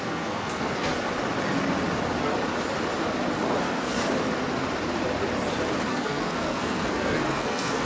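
Steady, even rushing background noise of a hall, with no distinct events standing out.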